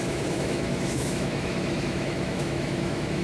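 Plastic wrap rustling faintly as it is peeled off a frozen pizza, over a steady low room hum.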